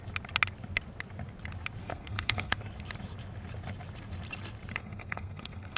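Irregular sharp taps and clicks, several a second and some much louder than others, like raindrops hitting the goal-mounted camera's housing, over a steady low wind rumble on the microphone.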